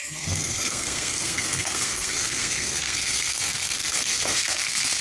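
Sliced onions, green chillies, curry leaves and chana dal sizzling in hot oil in a metal pan, being tempered for semiya. It is a steady sizzle that starts after half a second of silence and grows slightly louder, with a few light clicks.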